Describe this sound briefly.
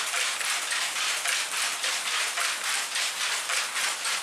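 Power loom weaving terry towel cloth, running with a fast, even mechanical clatter as its sley beats up each pick.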